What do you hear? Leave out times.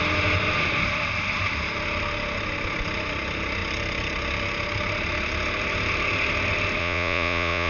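Go-kart engine running at racing speed, its pitch climbing and falling as the throttle is opened and lifted through the corners.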